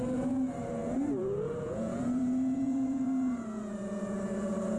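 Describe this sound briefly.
FPV racing quadcopter's brushless motors and propellers (Ethix motors, Ethix S3 props, 6S) whining, heard from the camera on board. The pitch swings up and down with the throttle through dives and flips.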